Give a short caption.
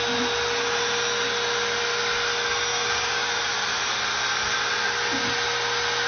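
Trim router on a Shapeoko XL CNC machine running with a steady whine while it mills dowel holes in a pine board.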